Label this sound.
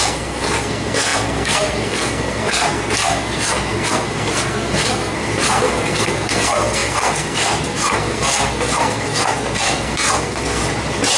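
spatula stirring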